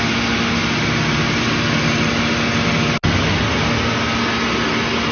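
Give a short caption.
Hydraulic power unit of a 400-ton scrap car baler running steadily: a constant hum and hiss with a few held tones as the hydraulics drive the baler's lid down over a car.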